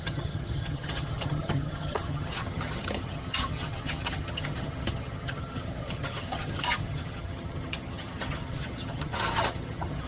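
A few scattered light clicks and knocks, the sharpest about three seconds in, over a faint low hum.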